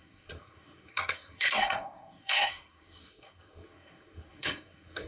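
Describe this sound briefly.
Irregular metallic clicks and clinks of hand tools and fuel-line fittings being worked on a diesel injection pump, a few of them ringing briefly.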